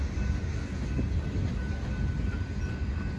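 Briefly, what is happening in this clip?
Freight train of covered hopper and tank cars rolling past: a steady low rumble of steel wheels on the rails.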